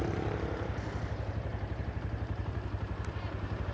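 Motorcycle engine idling at a standstill, a steady, even pulsing beat that holds level without revving.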